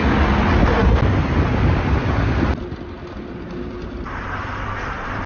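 Wind buffeting the microphone and road noise from riding along a road, with gusts about half a second in. The sound cuts off suddenly about halfway through to a much quieter background, then changes again near the end.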